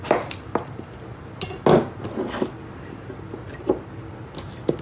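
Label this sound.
knife chopping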